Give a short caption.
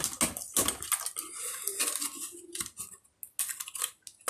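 Hands handling the parts of an opened laptop: irregular light clicks, taps and rustling.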